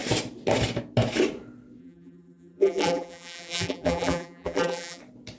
Sound effects > Objects / House appliances
PLASHndl-Samsung Galaxy Smartphone, MCU Jar, Twist Lid, Open, Close Nicholas Judy TDC
A jar twisting lid open and close.
jar, open, close, twist, Phone-recording, lid, foley